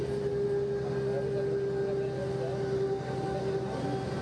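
Mercedes O405N city bus heard from inside the cabin while cruising: the OM447h diesel running steadily, with a steady high whine from the ZF 5HP-500 automatic gearbox over the low engine hum.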